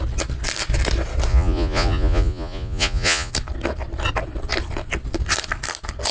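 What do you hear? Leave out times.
Close-miked crunching and chewing of crispy white kerupuk crackers, with many sharp crackles in quick succession, thinning out later into wetter mouth sounds.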